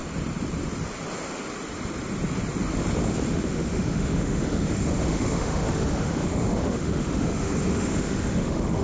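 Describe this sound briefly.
Sea surf: small choppy waves breaking and washing onto a sandy beach in a steady wash, with wind buffeting the microphone.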